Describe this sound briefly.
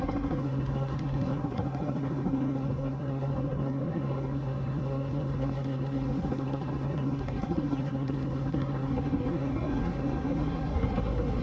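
Helicopter engine and rotor running steadily, heard from inside the cabin: a constant drone with a strong low hum and many fixed tones.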